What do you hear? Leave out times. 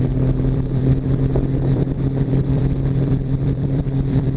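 Weight-shift control trike's engine and pusher propeller running steadily in flight: a constant drone with a strong low hum that holds one pitch throughout.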